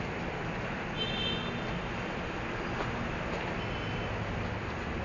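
Steady rumble of rail and road traffic, with a brief faint high-pitched tone about a second in.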